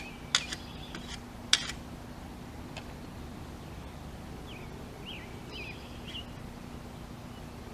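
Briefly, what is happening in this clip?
A scythe blade being whetted with a stone.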